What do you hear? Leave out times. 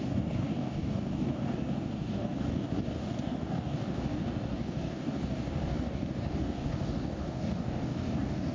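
Steady roar of ocean surf breaking on the beach.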